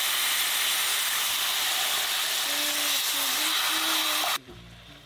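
Marinated pork ribs (yangnyeom dwaeji galbi) sizzling loudly in a frying pan, a steady hiss that cuts off suddenly near the end.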